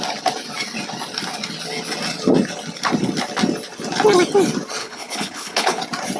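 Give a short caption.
Rigid plastic container and lid being handled: scattered sharp clicks and knocks of the plastic rim, with plastic film crinkling as it is peeled.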